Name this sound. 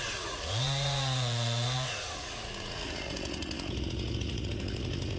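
chainsaw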